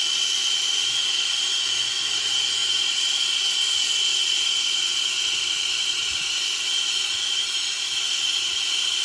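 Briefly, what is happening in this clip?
Hand-held brazing torch burning steadily with a loud hiss and a steady high tone as its flame heats a copper refrigerant line-set joint.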